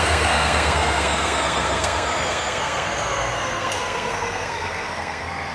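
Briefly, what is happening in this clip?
Reading Blue Mountain & Northern diesel locomotives crossing a steel girder bridge.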